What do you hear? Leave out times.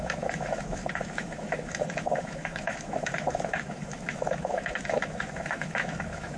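Underwater ambience: a steady crackle of many small, irregular clicks and pops over a low, even hiss.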